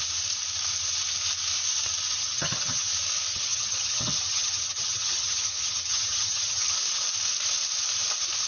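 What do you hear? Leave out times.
Sliced beef and cucumber sizzling steadily in hot oil in a stainless steel wok, with a few short clinks and scrapes of a metal spatula as the stir-fry is turned.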